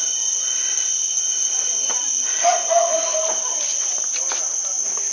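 Steady, high-pitched drone of forest insects, unbroken throughout.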